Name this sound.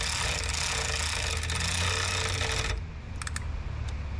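power ratchet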